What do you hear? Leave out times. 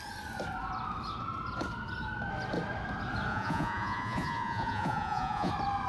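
Several sirens wailing at once, their tones rising and falling in slow overlapping sweeps.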